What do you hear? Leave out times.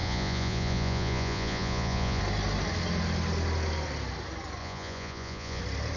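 Engine of an LPG-powered Hyster 3.00 forklift running steadily as the truck drives off.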